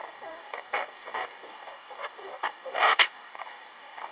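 Hairless pet rats' laboured breathing: crackling clicks and short squeaky whistles, with a louder noisy burst about three seconds in. These are the respiratory sounds of the infection the vet diagnosed, with possible pneumonia.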